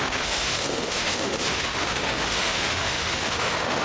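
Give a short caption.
Loud, steady wind rushing over the microphone of a helmet camera on a snowmobile moving at speed, with the snowmobile's engine running underneath.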